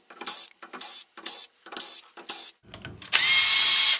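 Cordless drill/driver backing 1/4-inch screws out of a furnace flapper-assembly cover, run in a string of short spurts and then one longer spin of about a second near the end, its motor whine rising as it spins up.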